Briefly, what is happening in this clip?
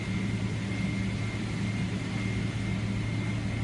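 Airliner cabin noise as the jet rolls along the ground after landing: a steady low drone with a faint constant high whine.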